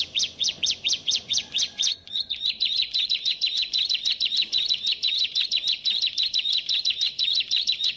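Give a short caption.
Ciblek (prinia) songbirds calling in a loud, rapid run of high, sharp chirps that goes on without a break.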